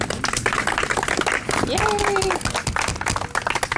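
A small group clapping their hands in applause, with one person calling out "Yay!" about two seconds in.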